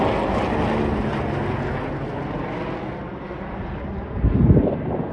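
Helicopter flying overhead and away, its rotor and engine noise fading steadily. A short burst of low noise, the loudest moment, comes about four and a half seconds in.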